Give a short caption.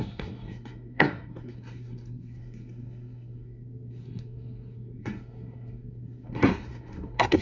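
Scattered light scrapes and clicks of a stiff-bristled brush being handled, over a steady low hum.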